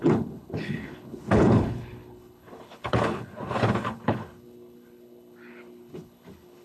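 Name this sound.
tailgate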